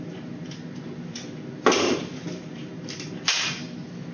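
Harris Series S bipod's spring-loaded legs being swung down and snapping into position: two sharp metallic clacks about a second and a half apart, with a lighter click just before the second.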